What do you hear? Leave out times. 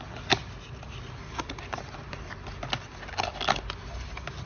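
Cardboard perfume box and its paperboard insert being handled and opened: scattered small taps, scrapes and rustles.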